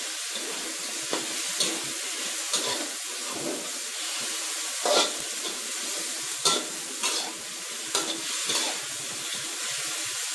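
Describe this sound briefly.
Chinese kale stems and sliced pork sizzling steadily in an oiled wok, with a spatula scraping and knocking against the wok at irregular intervals as they are stir-fried.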